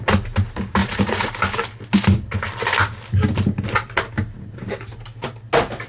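Cardboard hobby box of trading cards being opened by hand and its foil-wrapped card packs taken out and set down on a table mat: irregular clicks, taps and short rustles, with sharper taps about two seconds in, at three seconds, and just before the end.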